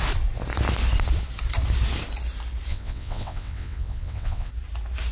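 Fishing rod and spinning reel being handled: a few sharp clicks and knocks in the first two seconds and another about five seconds in, over a steady low rumble on the microphone.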